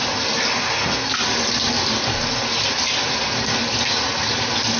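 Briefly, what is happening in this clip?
Water running from a bathroom tap into a sink.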